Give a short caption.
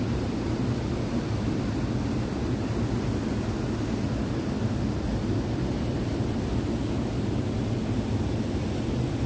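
Mountain stream rushing over rocks and small cascades, a steady loud rush of water.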